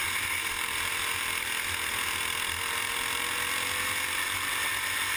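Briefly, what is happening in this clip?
Racing kart engine running hard on board, its pitch rising and falling again and again as it accelerates down the straights and lifts for the turns.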